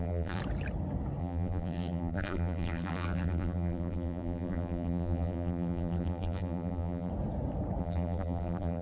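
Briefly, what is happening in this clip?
Hands sloshing and splashing in shallow muddy water while grabbing catfish, with a few short sharp splashes.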